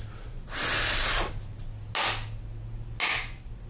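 A tarot deck being shuffled by hand: a short rustle of cards sliding about a second in, then two sharp card snaps about a second apart.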